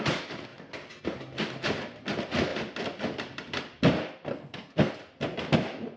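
Corrugated galvanized steel sheet being pushed and slid into place on a wall by hand, the thin metal giving a string of irregular knocks and taps, a few a second.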